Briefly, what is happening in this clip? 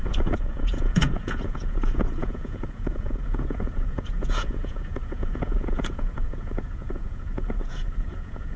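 A boat's engine running at idle with a steady low rumble.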